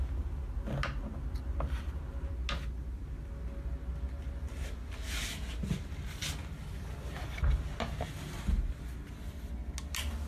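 Handling noise: a handful of sharp clicks and knocks, loudest about two-thirds of the way in and near the end, over a low steady hum.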